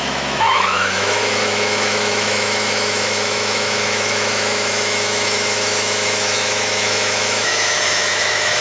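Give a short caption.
Engine-driven portable band sawmill running and cutting a log into boards: the engine drones steadily under the noise of the blade going through the wood.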